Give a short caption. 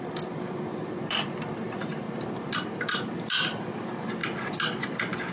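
Phillips screwdriver backing small screws out of the metal side brackets of a laptop SSD caddy: light, irregular clicks and ticks of metal on metal, about a dozen.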